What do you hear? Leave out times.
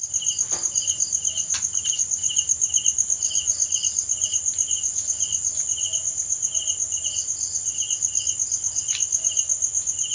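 Night crickets: a steady high trill.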